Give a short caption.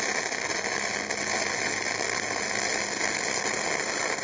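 Flux-core arc welding with a Harbor Freight Easy-Flux 125 inverter welder, running a bead where a stainless V-band flange meets mild-steel exhaust pipe.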